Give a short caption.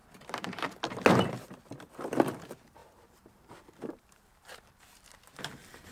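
Hard plastic tool case knocking and thudding as it is lifted and shoved into a truck cab.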